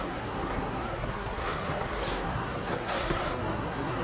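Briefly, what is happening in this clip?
Steady rushing background noise with scattered brief clicks and rustles.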